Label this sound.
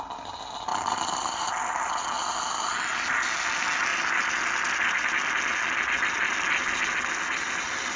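moka pot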